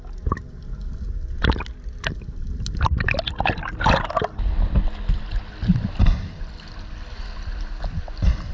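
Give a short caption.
Water and wind noise around an inflatable boat.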